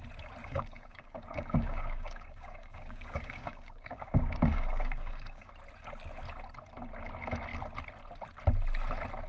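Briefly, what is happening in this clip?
Water lapping and trickling against a kayak's hull, with about half a dozen dull low thumps spread through the stretch.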